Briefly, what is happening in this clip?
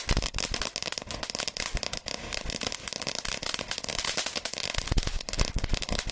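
Feeriya ground spark fountain firework burning.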